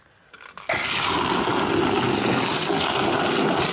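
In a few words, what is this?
garden hose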